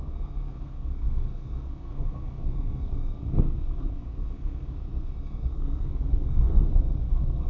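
Low, steady rumble of a car driving slowly on a narrow paved road, heard from inside the cabin through the dashcam's microphone. There is a single short knock about three and a half seconds in.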